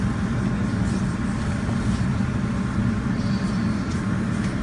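R160 subway train running, a steady low rumble of wheels and motors heard from inside the crowded car.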